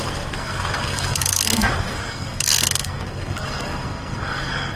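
Fishing reel ratcheting in two short clicking bursts, about one and a half and two and a half seconds in, as a hooked sturgeon is fought on the rod. Underneath is the steady low hum of the boat's engine running.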